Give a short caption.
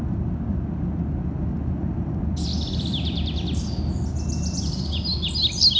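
Steady engine and road noise from riding in an open-sided vehicle.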